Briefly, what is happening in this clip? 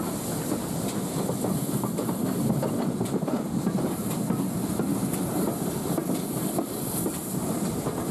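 Coaches of a steam-hauled train running along the track, heard from an open carriage window: wheels clicking over the rails in a steady, uneven stream above a continuous rumble.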